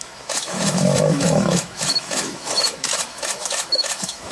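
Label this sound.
lion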